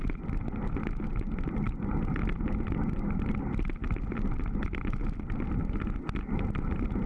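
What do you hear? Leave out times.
Surly Moonlander fat bike riding over snow: a steady, loud, muffled rumble of the fat tyres and drivetrain, heard from a camera mounted on the bike.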